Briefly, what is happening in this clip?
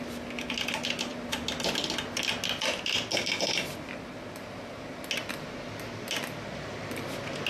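Computer keyboard typing in bursts.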